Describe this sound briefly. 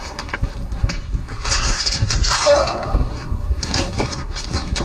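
Pieces of scrap metal clanking and clattering as they are handled, sorted and tossed down, with irregular knocks and a couple of short metallic rings.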